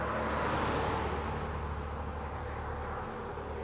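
Pickup truck passing close by and driving away down the road, its engine and tyre noise easing off gradually.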